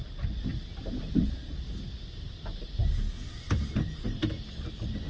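Water lapping and slapping against a small boat's hull, with wind buffeting the microphone and a few light knocks.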